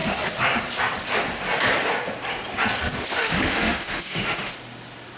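A dog gives a short whine at the start, then paws and boots shuffle and knock on the floor with rustling, a few heavier thumps about two-thirds of the way through, as the dogs jump about.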